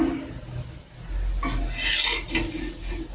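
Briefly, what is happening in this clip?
Steel spatula scraping across a dry tava griddle as it slides under dal vadas to turn them: a few short metal-on-iron scrapes.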